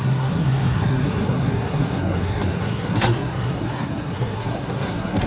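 Truck engine running in a steady low drone while the truck rolls slowly, heard from inside the cab. The drone eases off after the first couple of seconds, and there is one sharp click a little past halfway.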